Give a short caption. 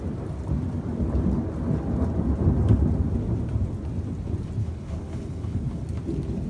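Thunder rumbling.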